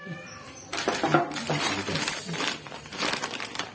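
Clear plastic parts bag crinkling as it is picked up and handled, starting about a second in and going on in irregular rustles.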